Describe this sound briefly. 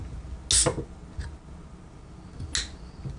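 Sharp clicks and snaps of a fingernail working at the pull tab of an aluminium can of carbonated soda, until the tab cracks the can open.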